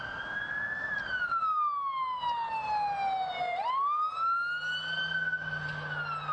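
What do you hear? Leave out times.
Fire truck sirens wailing.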